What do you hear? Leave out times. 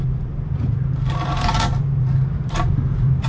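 Wood knocking and scraping as a large log is levered and slid across a timber log bunk.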